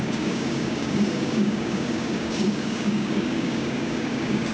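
Laser cutting machine running, a steady mechanical hum and whir from the machine as its head works over the sandpaper sheet.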